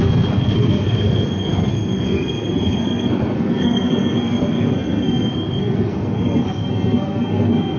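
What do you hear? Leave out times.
Red LHB passenger coaches of an Indian express train rolling past close by, a steady heavy rumble of wheels on rail.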